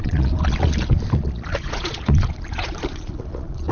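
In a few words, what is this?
wind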